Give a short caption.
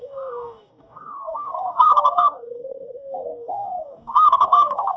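Zebra dove (local Javanese perkutut) singing.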